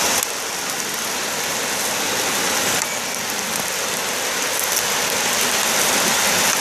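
Steady rushing hiss of water, with scattered light ticks.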